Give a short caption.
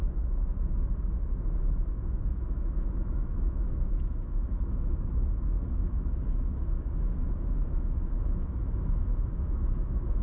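Steady low road rumble of a car driving, with no change in engine speed.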